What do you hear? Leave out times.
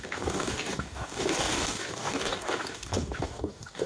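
English Modena pigeons bathing: irregular bursts of splashing and wing-flapping.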